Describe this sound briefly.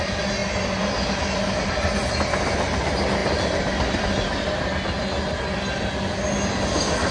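Freight cars of a Union Pacific manifest train rolling past at close range: a loud, steady rumble of steel wheels on rail.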